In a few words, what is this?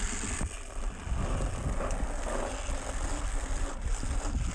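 paintball marker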